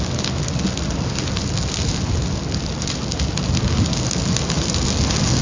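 Dry pine Christmas tree burning as a tall column of flame: a steady rush of fire with many sharp crackles and pops, growing louder about halfway through.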